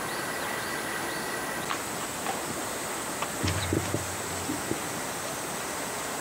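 Soft footfalls and knocks of a western gorilla knuckle-walking on a concrete floor, a short cluster of them about four seconds in, over a faint steady background.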